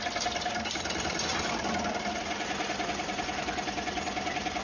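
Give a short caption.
Hand hammer blows on steel, striking a punch into a metal plate, sharp irregular clangs.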